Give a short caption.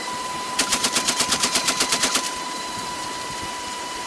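Helicopter engine noise with a steady whine and level tones.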